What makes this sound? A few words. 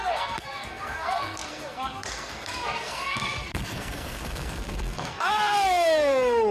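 volleyball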